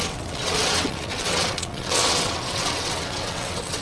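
Bingo balls rattling and tumbling in a bingo machine as the next number is drawn, swelling about two seconds in, over a steady low hum.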